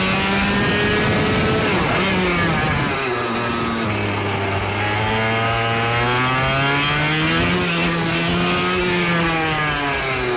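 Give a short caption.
Two-stroke racing kart engines at full throttle.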